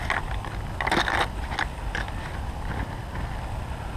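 Rummaging through a soft tackle bag: a few short rustles and clicks of gear being shifted, bunched in the first two seconds, then quieter handling.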